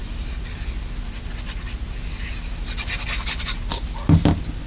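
Light scratching and rustling of cardstock as a precision glue bottle's tip is worked over a small paper panel. About four seconds in there is a sharp thump, followed by a brief wordless vocal sound and a couple of light clicks.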